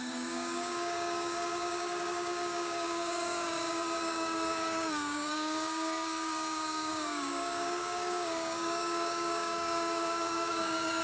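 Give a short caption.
Mini FPV quadcopter's brushless motors and propellers whining, heard through its onboard camera.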